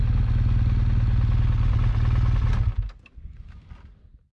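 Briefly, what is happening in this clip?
BMW R1200GS boxer-twin engine running steadily at low revs.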